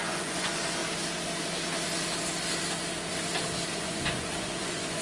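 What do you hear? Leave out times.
Steady hiss of steam escaping from the boiler of JA 1250, a JA-class steam locomotive, while it is being steam tested.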